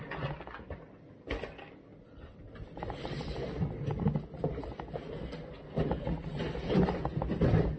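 Cardboard shipping box being handled: flaps rustling and scraping as the box is lifted and moved, with a run of irregular knocks and the loudest thump near the end.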